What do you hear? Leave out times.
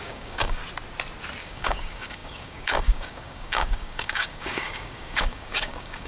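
Narrow garden spade stabbing down into soil to dig a planting hole.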